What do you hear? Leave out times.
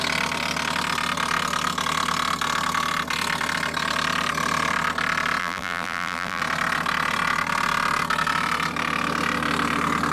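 Kubota compact tractor's diesel engine driving a Woodland Mills WC46 PTO wood chipper at running speed, a steady drone.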